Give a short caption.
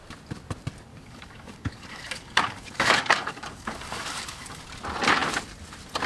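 Bamboo poles knocking and being handled.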